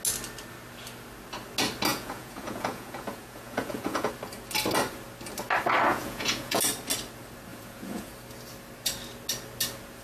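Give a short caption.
Irregular light metal clicks and clinks of small hardware being handled: M5 screws and T-slot nuts tapping against an aluminium extrusion and a 3D-printed bracket as two screws are picked up and turned in with a hand driver.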